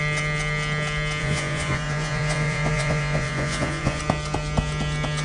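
Cordless hair clippers with a guard fitted, running with a steady hum as they are skimmed over the hair, with faint irregular ticks.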